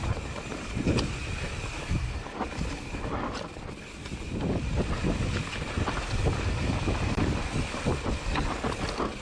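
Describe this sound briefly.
Mountain bike descending a dirt forest trail at speed: wind buffeting the camera microphone, tyres rolling over dirt and roots, and the bike rattling over bumps, with a steady high-pitched buzz running underneath.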